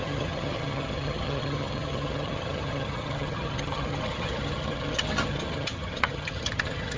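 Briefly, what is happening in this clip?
Car engine idling steadily, with scattered crackles and clicks as its tyre rolls slowly over a plastic toy.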